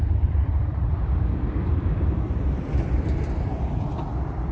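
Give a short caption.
Jet engines of a Boeing 737 airliner on the runway, a steady loud rush, with wind buffeting the microphone.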